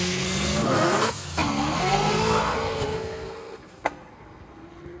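Procharged Mustang Cobra accelerating hard from a roll. The engine note climbs steeply in pitch, breaks and drops about a second in at a gear change, then climbs again and fades as the car pulls away. There is a single sharp click near the end.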